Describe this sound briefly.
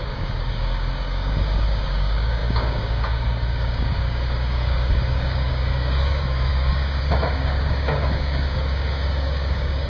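Heavy diesel engines of a Caterpillar excavator and a dump truck at work on a dirt-loading site, a steady low rumble.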